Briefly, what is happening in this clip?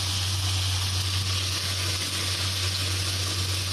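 Marinated chicken pieces sizzling as they brown in a nonstick wok, with a steady low hum underneath.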